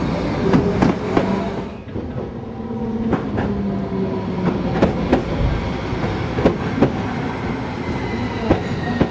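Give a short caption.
Tokyu Setagaya Line 300-series tram cars running past the platform at low speed, their wheels squealing in gliding whines.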